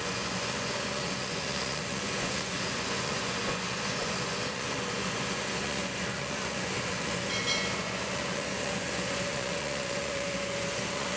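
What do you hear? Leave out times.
Kobelco SK200 hydraulic excavator's diesel engine running steadily under load as its bucket digs asphalt out of a dump truck's bed, with a steady hum over the engine noise.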